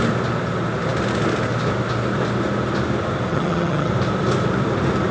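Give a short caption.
Inside a moving city bus: steady engine and road noise with short rattles and clicks from the cabin.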